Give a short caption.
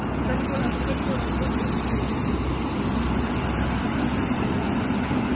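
Crawler water-well drilling rig running under power, a loud, steady mechanical din of engine and drilling machinery.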